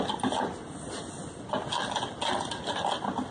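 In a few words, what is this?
spoon stirring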